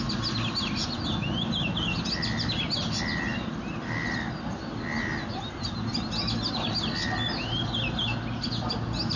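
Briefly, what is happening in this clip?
Sparrows chirping in quick, overlapping short calls.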